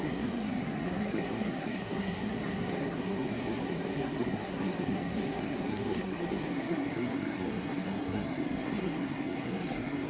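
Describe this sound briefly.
Steady roar of engine and airflow inside the cabin of a Boeing 767-300 descending on approach to land.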